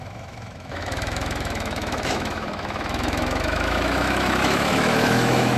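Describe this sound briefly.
Diesel engines of a backhoe loader and a Massey Ferguson 1035 DI tractor running as the loader dumps earth and broken brick into the tractor's trolley.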